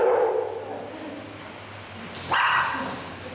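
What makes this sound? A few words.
dog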